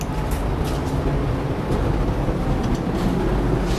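Steady low rumbling room noise in a classroom, with faint scattered ticks.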